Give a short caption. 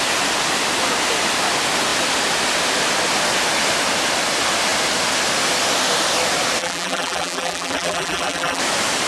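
Victoria Falls in heavy flow: a loud, steady roar of water plunging into the gorge.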